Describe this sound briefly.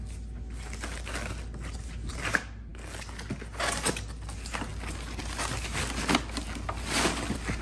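Unpacking a boxed monitor: cardboard and polystyrene foam packing scraping and rustling as the monitor is slid out of its box, with three sharp knocks.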